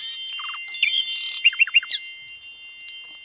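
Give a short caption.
A soundscape of several steady, high ringing tones held throughout.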